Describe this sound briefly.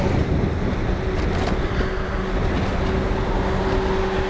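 Road traffic and wind rumble heard while riding an e-bike on city streets.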